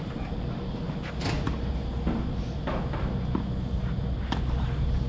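Tennis ball knocks: racket hits and ball bounces during a doubles rally, sharp single strikes every half-second to a second, over a steady low wind rumble on the microphone.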